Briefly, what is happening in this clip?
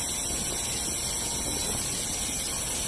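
Pade Velox T2 five-axis CNC router machining wood, a steady cutting noise.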